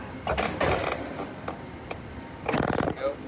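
Ride seat restraint mechanism clicking rapidly in two short bursts, like a ratchet, once about half a second in and again about two and a half seconds in.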